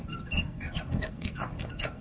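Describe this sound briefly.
Felt-tip marker squeaking and ticking on a glass lightboard as a word is written out, a quick run of many short squeaks, one per stroke.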